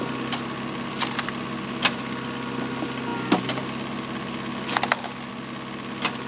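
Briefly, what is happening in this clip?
Engine-driven hydraulic log splitter with the engine running steadily.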